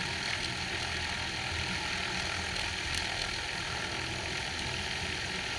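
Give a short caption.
Cessna 182H's six-cylinder Continental O-470 engine and propeller running steadily at low power on the ground.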